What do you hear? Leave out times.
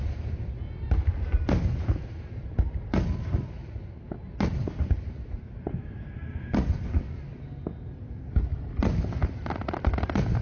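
Fireworks display.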